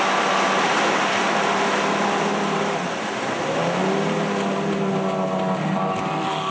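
Racing power dinghy's outboard motor running at high revs through river rapids, over the rush of whitewater and spray. About three seconds in, the engine note drops briefly, then climbs back up.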